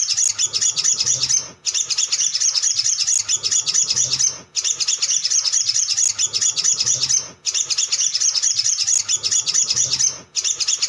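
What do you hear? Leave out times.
Male olive-backed sunbird singing energetically.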